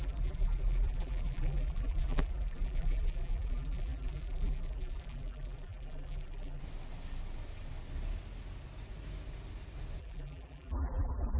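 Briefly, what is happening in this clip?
Car driving on snowy roads, heard from inside through a dash cam: a steady low rumble of engine, tyres and wind.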